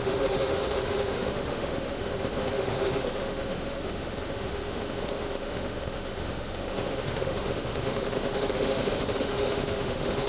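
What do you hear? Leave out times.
Helicopter engine and rotor heard inside the cabin in flight.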